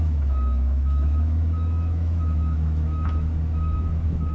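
Heavy diesel machine reversing: its backup alarm beeps steadily, a little faster than once a second, over the low drone of the engine, with one sharp clack about three seconds in.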